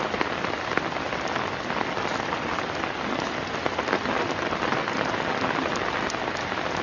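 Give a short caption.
Steady rain, a dense even patter of drops, with no change through its length.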